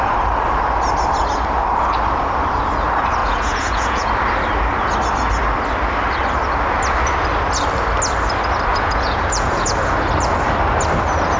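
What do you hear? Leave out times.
Outdoor field ambience fading in.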